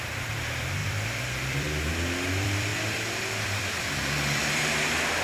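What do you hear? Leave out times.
Street traffic.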